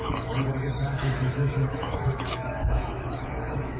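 Small clicks and light scrapes of metal tweezers against a small plastic bottle as a shoelace is worked into its neck, with a dull low bump about three seconds in, over a steady low hum.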